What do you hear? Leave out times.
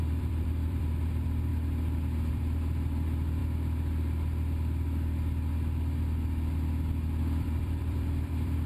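Cessna 172's piston engine and propeller droning steadily, heard inside the cabin in cruise flight.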